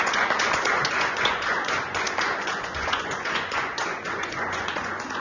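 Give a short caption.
Audience applauding.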